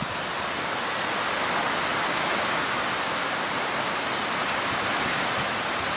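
Steady, even outdoor rushing noise with no distinct events in it.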